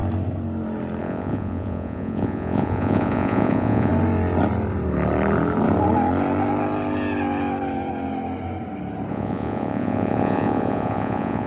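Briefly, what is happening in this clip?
Sport motorcycle engines revved hard over and over for burnouts, the pitch climbing and falling as the throttle is worked, with the rear tyre spinning against the pavement.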